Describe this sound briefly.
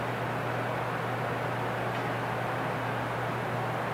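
Steady room tone: an even hiss with a low hum underneath and no other events.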